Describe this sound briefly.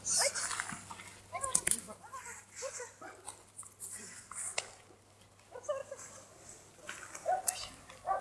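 A young German Shepherd dog giving short barks and whines, in scattered bursts with a few sharp clicks between them.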